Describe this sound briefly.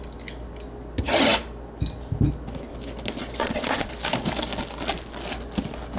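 A sealed cardboard trading-card box being opened and handled.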